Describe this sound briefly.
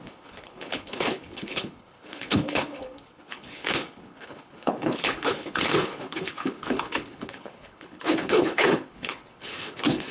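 Packing tape being torn and peeled by hand off a cardboard box: runs of irregular crackling rips with short pauses between them.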